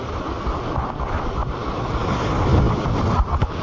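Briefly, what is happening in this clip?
Surf washing over shore rocks and wind buffeting the microphone.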